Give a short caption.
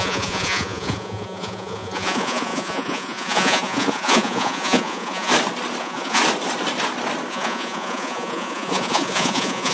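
Takeuchi TB290 compact excavator demolishing a wood-framed garage: repeated irregular cracks and crashes of wood splintering and siding and roofing breaking as the bucket tears in, over the excavator's steady diesel engine drone.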